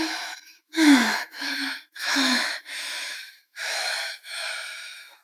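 A woman gasping and breathing hard, about seven breaths at roughly one a second. The first few catch in her throat with a short falling voiced sound, then they turn to plain panting that grows quieter. The sound is that of someone jolting awake in shock.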